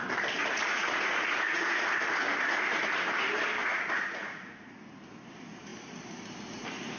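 Audience applauding, a dense patter of clapping that dies away about four and a half seconds in.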